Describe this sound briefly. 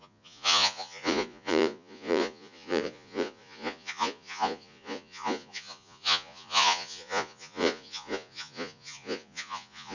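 Ice being bitten and chewed.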